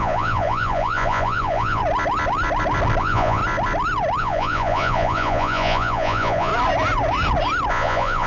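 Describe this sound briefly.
Police siren wailing in a fast yelp.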